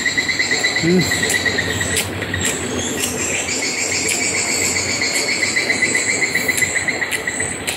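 An insect trilling steadily in a fast, even pulse at one pitch, with a short break a little after two seconds. Faint clicks and mouth noises from someone chewing food.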